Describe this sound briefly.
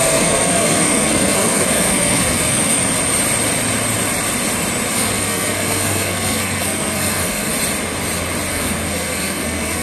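Boeing 737 airliner's jet engines running at a steady idle.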